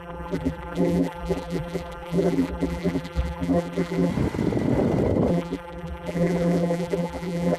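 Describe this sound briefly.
A truck-mounted water pump unit running steadily with a constant high whine, while irregular gusts of wind buffet the microphone.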